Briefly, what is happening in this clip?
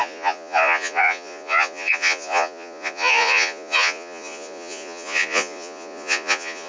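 Ratchet wrench clicking in short runs and metal tools clinking while intake manifold bolts are loosened and taken out, over a faint steady hum.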